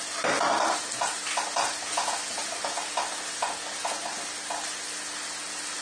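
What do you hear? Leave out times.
Raw broccoli florets sizzling in a hot wok with a little oil, stirred with a spatula. Scrapes and knocks against the pan run through the sizzle.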